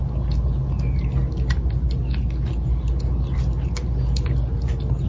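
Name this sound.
cat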